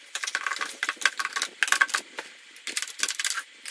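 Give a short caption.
Screwdriver unscrewing a screw from the plastic top panel of a party-box Bluetooth speaker: a quick run of small clicks and squeaky scratches, in several bursts with short pauses between turns.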